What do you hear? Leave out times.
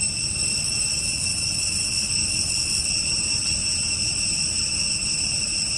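Steady, high-pitched insect drone, a continuous whine that holds one pitch with no break.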